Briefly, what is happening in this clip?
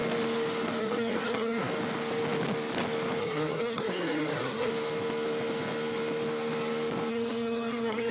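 Auto rickshaw engine running steadily at speed, heard from on board, a constant drone over road and wind noise.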